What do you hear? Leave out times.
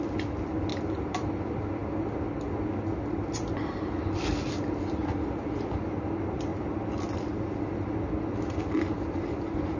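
Someone eating fried chicken: chewing, with the rustle of a paper box being handled and a few short clicks, over a steady low hum.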